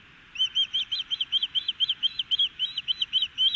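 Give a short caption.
Osprey calling.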